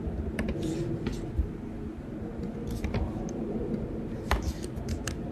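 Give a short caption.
Scattered computer keystrokes and clicks from editing code, over a steady low room hum.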